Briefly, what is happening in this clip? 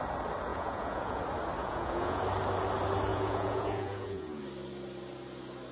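Airway Sanitizor Mark V vacuum cleaner running on carpet.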